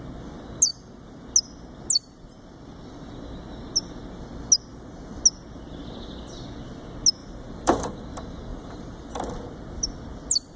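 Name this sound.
saffron finch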